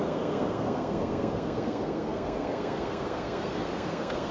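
Steady rush of river water pouring over a dam and its falls, a constant full roar with no change.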